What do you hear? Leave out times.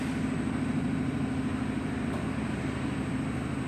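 Polyurethane shoe-sole moulding machine running: a steady motor hum with a low drone.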